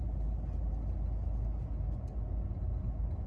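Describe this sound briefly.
Semi-truck engine and road noise heard from inside the cab while driving on a snow-covered highway.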